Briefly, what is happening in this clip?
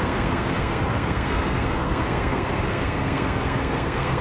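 Steady wind rush over the microphone mixed with the running of a Honda VTR250's 250 cc V-twin engine, cruising at expressway speed inside a road tunnel.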